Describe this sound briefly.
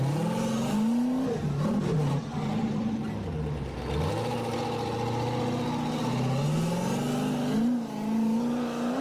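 Rock bouncer buggy's engine revving hard under load on a steep dirt hill climb, its pitch rising and falling again and again.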